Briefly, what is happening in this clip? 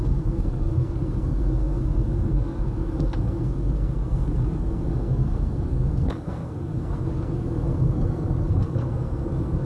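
A car driving at road speed, heard from inside the cabin: a steady low rumble of tyres and engine, with a few brief knocks over bumps in the road.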